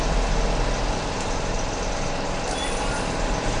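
Steady background noise with a constant low hum, with no distinct event standing out.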